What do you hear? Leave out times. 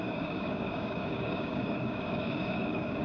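Thermit rail-welding charge burning in its crucible after ignition: a steady rushing noise that holds level without a break.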